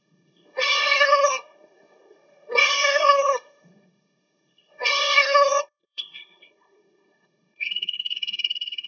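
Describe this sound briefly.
Domestic cat meowing.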